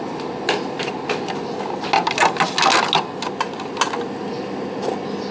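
Sharp clicks and clatter of hard plastic and metal parts as a blender's drive gear is worked with a flathead screwdriver, with a quick run of louder clicks about two seconds in.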